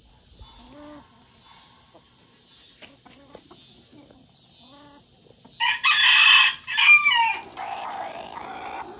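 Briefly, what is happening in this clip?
Chickens squabbling.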